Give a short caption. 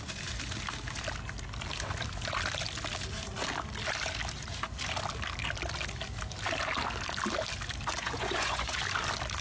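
Hands crumbling chunks of dry red dirt into a basin of muddy water: soft crackling and crumbling mixed with sloshing and splashing.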